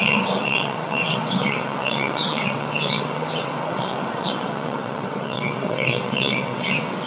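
Small birds chirping: short high notes repeated several times a second, over a steady low hum.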